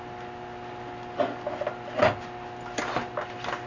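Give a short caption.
Scattered small clicks and light knocks, irregularly spaced, as parts are handled and fitted at a moped's rear wheel hub and sprocket. A steady faint hum runs underneath.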